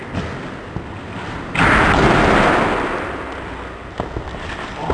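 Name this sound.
body impact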